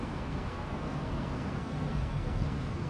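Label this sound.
traffic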